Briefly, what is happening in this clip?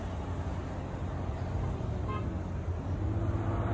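Four-wheel-drive vehicles, a Mitsubishi pickup among them, running hard under load as they push through deep snow, with a steady engine hum and the rush of tyres spinning and throwing snow.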